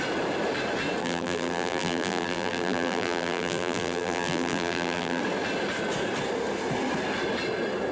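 Russian long-distance passenger coaches of an express train rolling past at speed: a steady loud rumble of steel wheels on rail, with clickety-clack clicks over rail joints and a steady high note over it.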